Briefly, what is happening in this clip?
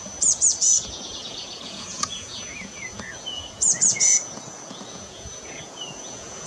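Eurasian blue tit singing.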